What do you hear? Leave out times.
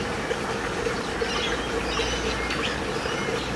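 Small birds chirping off and on over a steady buzzing drone.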